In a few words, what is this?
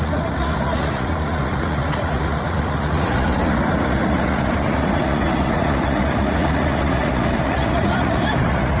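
combine harvester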